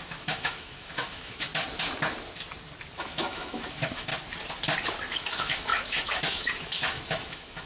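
A cat drinking from a metal bowl of water: faint, irregular little splashes and drips, several a second.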